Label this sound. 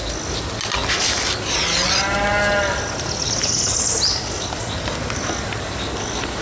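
animal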